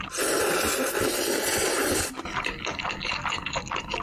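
A long, loud slurp of noodles being sucked in through the lips, lasting about two seconds. It is followed by wet chewing with sharp mouth clicks.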